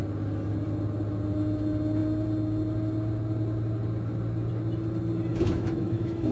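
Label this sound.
bus engine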